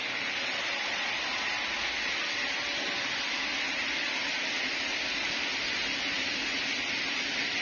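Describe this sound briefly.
Sawmill's vertical band-saw headrig running: a loud, steady, even machine noise with no breaks.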